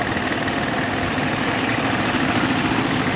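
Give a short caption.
Steady street traffic noise, with vehicle engines running and a continuous hiss of road noise.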